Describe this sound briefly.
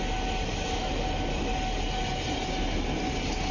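Ex-Tokyo Metro 6000 series electric commuter train passing close by at speed: a loud, steady rush of wheels on rail with some clickety-clack over the rail joints. A thin steady high tone sounds over it.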